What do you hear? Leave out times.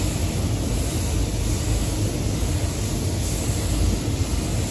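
Compressed-air spray gun hissing steadily as it sprays paint onto a car fender.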